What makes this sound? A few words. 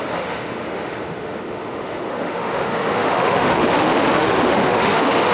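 waves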